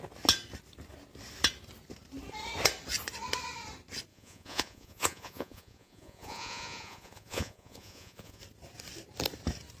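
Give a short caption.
A knife cutting through a raw gourd in a steel plate, with a series of sharp knocks as the blade cracks through the rind and strikes the plate.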